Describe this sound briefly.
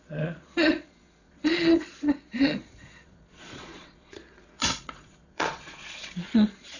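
Short snatches of speech and brief vocal sounds in a small room.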